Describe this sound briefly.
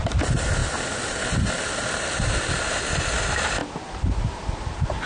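Wind buffeting the camera's microphone in uneven low thumps, with two stretches of steady high hiss that start and stop abruptly.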